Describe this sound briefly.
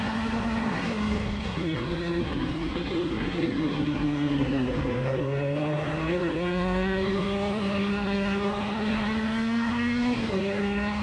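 400 cc supersport racing motorcycle engine at high revs under race load, heard from the bike itself.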